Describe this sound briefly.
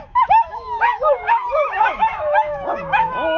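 Eight-week-old American Tundra Shepherd puppies howling together in a chorus of many overlapping, wavering howls, set off by a siren played on a cell phone.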